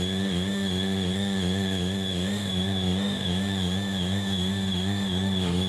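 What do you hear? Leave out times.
Small engine of a CY80 foldable mini power tiller running steadily as its rotary tilling blades work the soil, the engine note wavering slightly up and down under the changing load.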